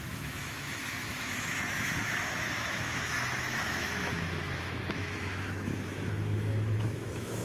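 A BKM 32100D trolleybus pulling in to the stop on wet asphalt: tyre hiss swells as it arrives and fades as it comes to a halt, over a steady low hum.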